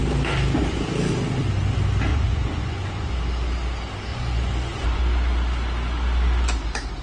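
Miyako wall fan running, with a steady low rumble from its airflow buffeting the microphone. Two sharp clicks come about six and a half seconds in.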